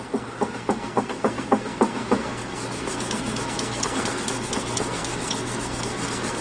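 A rag dampened with Armor All rubbed back and forth on the painted metal cabinet top of a Hallicrafters S108 receiver: quick strokes about three to four a second for the first two seconds or so, then softer, steadier rubbing.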